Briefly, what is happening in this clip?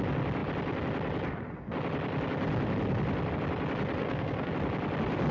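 Heavy gunfire and explosions.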